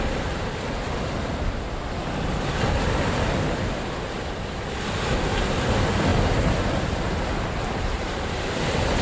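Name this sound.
ocean waves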